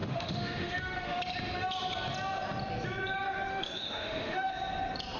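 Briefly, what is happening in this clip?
A basketball dribbled on a hardwood gym court, its bounces heard among steady, indistinct shouting and chatter from players and spectators, echoing in the large gym.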